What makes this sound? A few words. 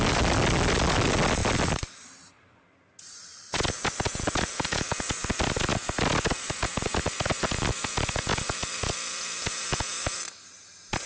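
MIG welder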